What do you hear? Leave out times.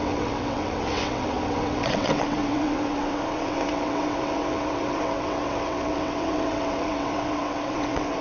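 Steady mechanical hum with a low rumble underneath.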